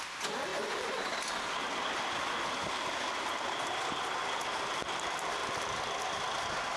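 A motor vehicle's engine running steadily, coming in suddenly about half a second in, with a faint steady high whine over it.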